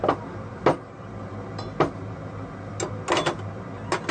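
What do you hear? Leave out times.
Irregular clicks, clinks and knocks of brazing-torch kit parts being handled and set down on a wooden bench: brass torch fittings, metal gas cylinders and a hard plastic cylinder holder, over a steady low hum.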